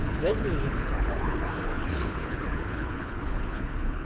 Berlin: Vermessungspunkt Maybachufer / Bürknerstraße - Klangvermessung Kreuzkölln ::: 23.07.2013 ::: 01:50
Berlin, Germany, 23 July, 01:50